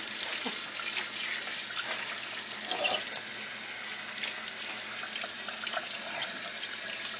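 Water running steadily from a kitchen sink faucet's pull-out sprayer, splashing onto a wet Pomeranian puppy and the sink basin as she is rinsed off after a bath.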